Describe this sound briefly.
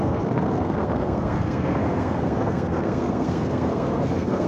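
Steady wind rushing over the microphone of a motorcycle in motion, mixed with the bike's engine running.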